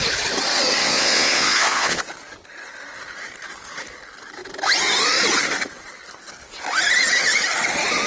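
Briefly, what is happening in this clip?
Traxxas Summit RC truck's 2700KV brushless motor and drivetrain whining in bursts as the throttle is punched and released, the pitch rising and falling with the revs, with short pauses between runs.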